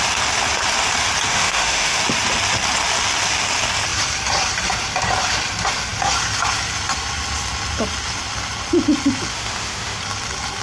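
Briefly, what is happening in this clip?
Food frying in a nonstick pan, with a steady sizzle. A metal spatula scrapes and taps against the pan again and again as it stirs.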